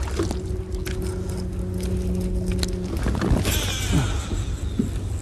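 Bass boat's electric trolling motor humming steadily with a low two-note whine, switched off about three seconds in. A brief hiss follows shortly after, near four seconds.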